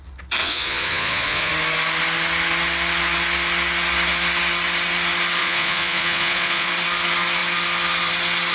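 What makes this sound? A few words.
angle grinder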